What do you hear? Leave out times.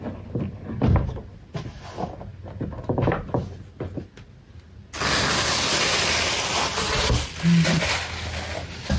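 Light clicks and knocks as a pressure cooker's power cord and plug are handled and laid on a table.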